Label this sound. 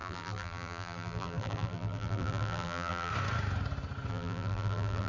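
motorcycle engine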